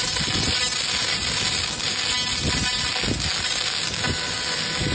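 AKQ 1000-watt fiber laser cleaning machine stripping paint from a metal tool-box panel: a steady crackling hiss as the beam sweeps the surface.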